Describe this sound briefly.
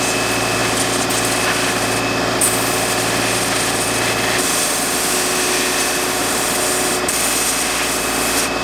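Media blast cabinet in use: a steady hiss of air and abrasive from the blast gun stripping small pressed-steel toy truck parts, with scattered sharp ticks.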